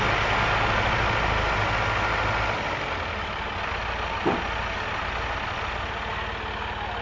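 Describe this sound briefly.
Diesel engines of a JCB 3DX backhoe loader and a John Deere tractor running steadily.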